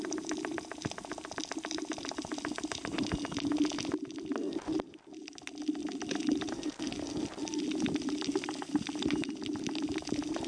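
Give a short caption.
Water heard underwater.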